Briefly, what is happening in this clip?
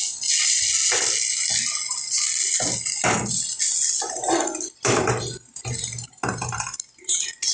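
Egg-soaked bread frying in an aluminium pan, sizzling, with a metal spoon scraping and knocking against the pan.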